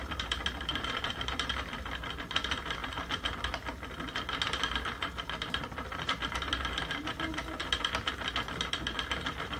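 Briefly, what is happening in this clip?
Wooden spinning wheel running while plying yarn: a steady whir from the spinning flyer and wheel, with a constant patter of small clicks and knocks from the moving parts.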